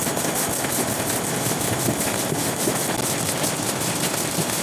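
A plastic-gloved hand mixing and kneading flour into a sticky banana dough in a wooden bowl: faint, irregular crinkling of the glove with soft pats and squishes of the dough.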